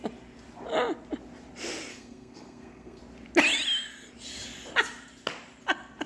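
A person's sudden loud vocal burst about three seconds in, followed by a string of light taps, likely a quad-tip cane tapping the hardwood floor as its user walks.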